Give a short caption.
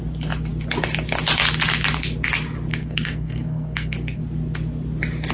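Scattered light taps and clicks of fingertips and long nails on a tablet and its aluminium stand, over a faint low steady hum.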